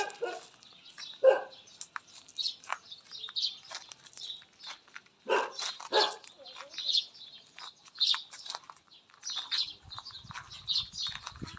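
A dog barking: a quick run of barks at the start, one more a little later, and two around five and a half seconds in. Small birds chirp throughout.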